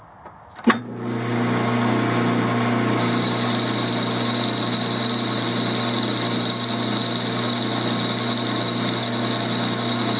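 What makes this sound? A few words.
lathe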